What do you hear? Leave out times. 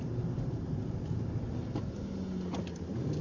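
Cargo van engine and road noise heard from inside the cab while driving slowly through town.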